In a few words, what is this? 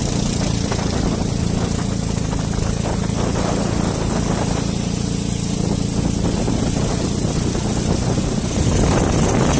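boat engine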